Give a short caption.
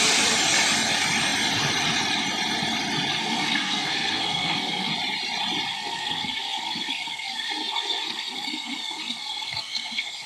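Water pouring down an artificial rock waterfall into its pool.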